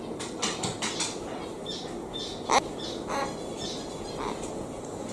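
A young hill myna, about three months old and not yet able to talk, giving a few short calls, the loudest about halfway through.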